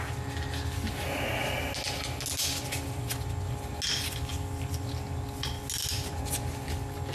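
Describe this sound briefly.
Scattered metallic clinks and knocks of hand tools and starter parts handled on a workbench, with a ratchet being set to a nut on the starter solenoid.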